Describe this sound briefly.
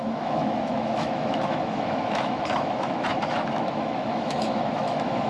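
Steady rushing noise of nitrogen being blown through a refrigerant line set to push the RX11 flush out of it.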